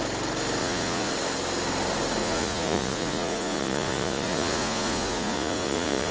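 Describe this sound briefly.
18 V cordless drill boring through the wooden base of a molding box with a spade bit: a steady motor whine over the rough noise of the bit cutting wood.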